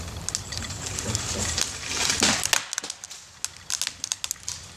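Poplar hinge wood cracking and splintering as the partly cut trunk is bent over: a run of sharp cracks and snaps, loudest in a cluster about one and a half to two and a half seconds in, with another cluster around three and a half seconds in. The cracks are the hinge fibres tearing as the hinge is bent toward failure.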